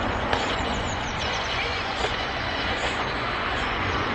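Poltercom Pico spirit box sweeping through radio stations: a steady hiss of radio static with faint chirps and a few brief clicks.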